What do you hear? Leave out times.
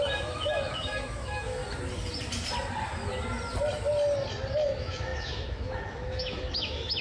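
Birds calling around a rural pond: repeated runs of quick high chirps from small songbirds over lower, wavering calls.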